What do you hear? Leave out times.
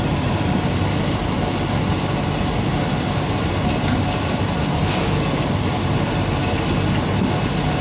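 Heat-shrink tunnel running with a steady, even hiss of air from its blower.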